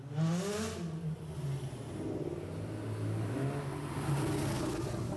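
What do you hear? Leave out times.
Sports car engines revving close by as cars pull past in turn, the engine note climbing and dropping several times.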